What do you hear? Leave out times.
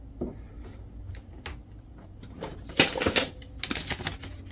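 Clear plastic packaging bag being opened, with light rustling and a few sharp clicks and taps.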